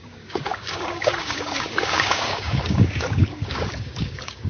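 Shallow floodwater sloshing and splashing irregularly as bare feet wade through it and hands grab at the water, with a few heavier splashes about three seconds in.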